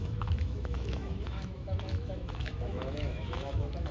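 Background voices of people talking in the distance, over irregular low thumps of footsteps from someone walking on concrete.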